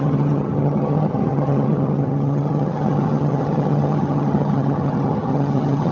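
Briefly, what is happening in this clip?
Passenger ferry running underway.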